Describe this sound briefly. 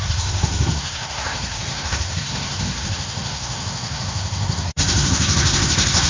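A vehicle engine running steadily with a low hum.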